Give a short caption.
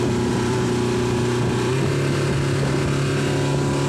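Mercury 115 hp outboard motor running steadily under way, pushing a speedboat, with the rush of water from the wake.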